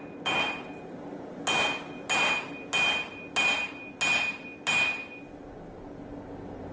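Hand hammer striking a red-hot steel bar held in tongs on an anvil: nine blows about two every second, with a short pause after the third, each leaving a high ringing note from the anvil. The blows stop about five seconds in.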